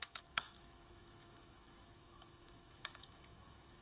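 10 mm spanner clicking on the nut and screw as they are unscrewed from the tent hub's top plate: three sharp clicks in the first half second, then a few fainter ones about three seconds in.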